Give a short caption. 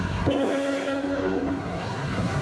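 A Norfolk Southern GE ET44AC diesel locomotive passes close by with its engine rumbling.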